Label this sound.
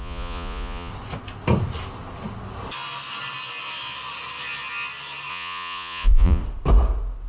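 circular saw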